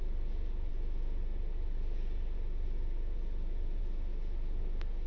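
Bus engine idling while the bus stands still, heard from on board as a steady low rumble, with a single sharp click about four and a half seconds in.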